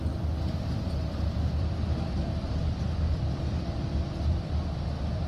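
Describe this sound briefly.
City bus engine running, heard from inside the passenger cabin as a steady low rumble.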